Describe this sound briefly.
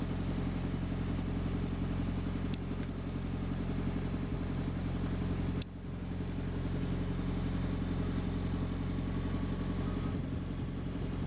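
Slow boat's engine running steadily while under way.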